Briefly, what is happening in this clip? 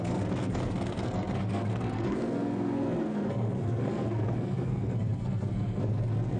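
A loud engine running steadily.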